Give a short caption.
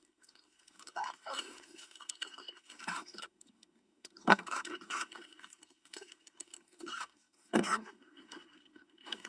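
A bundle of multicore alarm cables being handled and sorted by hand, the plastic-sheathed wires rustling and scraping against each other and the control panel in irregular bursts.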